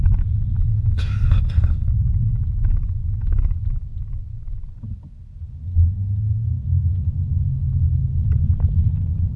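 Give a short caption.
Car driving, heard from inside the cabin: a dense, steady low rumble of engine and road.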